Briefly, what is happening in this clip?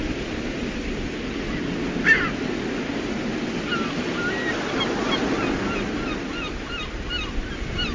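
Sea waves washing on a shore in strong wind, a steady rushing that swells and falls.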